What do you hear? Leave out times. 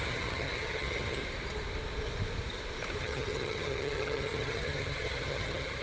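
Electric rental go-kart running at speed: a motor whine that rises and falls in pitch several times, over a steady rumble from the chassis and tyres on the concrete floor.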